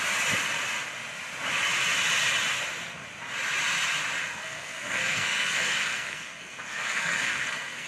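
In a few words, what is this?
steam locomotive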